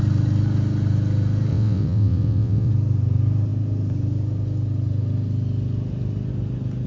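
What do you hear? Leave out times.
Hot water poured from a stovetop kettle into a pour-over coffee filter on a mug.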